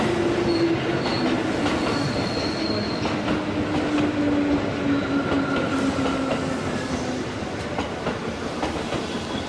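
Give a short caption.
Electric commuter train running along the platform. Its wheels click over the rail joints, a faint whine sags slightly in pitch, and there are brief faint high squeals.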